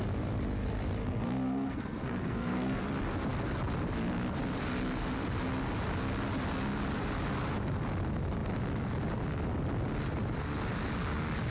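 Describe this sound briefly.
Four-stroke single-cylinder motocross bike engines running and revving at speed, with wind buffeting the microphone.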